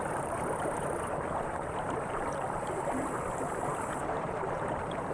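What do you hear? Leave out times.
Steady babbling and gurgling of a flowing creek.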